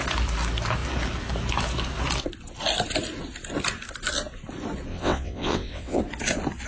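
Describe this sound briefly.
Golden retrievers chewing raw vegetables such as carrot and sugarcane.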